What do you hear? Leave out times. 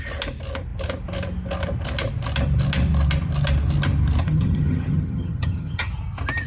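Hand ratchet clicking in quick runs as it turns the bolts fastening a Mopar A833 four-speed transmission to the bellhousing.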